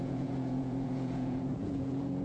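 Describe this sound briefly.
Sea-Doo Fish Pro jet ski engine running steadily at cruising speed, with water rushing under the hull.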